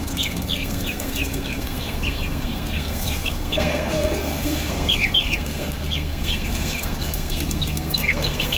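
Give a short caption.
A brood of ducklings peeping: short, high peeps in quick runs, scattered throughout, over a steady low hum.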